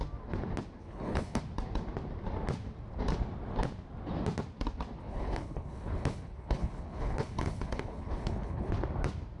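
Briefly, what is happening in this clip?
Fireworks display.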